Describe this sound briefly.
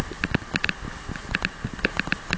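A dog-drawn bike jolting over a rutted dirt track.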